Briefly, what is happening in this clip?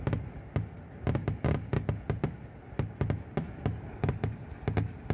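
Aerial fireworks display.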